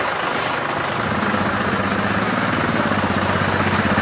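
A heavy engine idling, growing louder after about a second, with one short high chirp about three seconds in.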